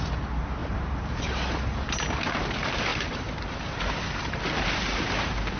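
Camping gear being handled during tent and tarp setup: irregular rustling with sharp clicks and knocks, the sharpest about two seconds in, over a steady low rumble.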